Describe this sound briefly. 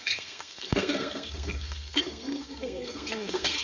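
Onions, green chillies and whole spices sizzling in oil in a large aluminium pot while a metal spoon stirs them, scraping and clinking against the pot.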